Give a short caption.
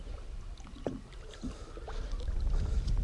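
Wind rumbling on the microphone in gusts, with water lapping and splashing around a fishing boat and a few light knocks and clicks.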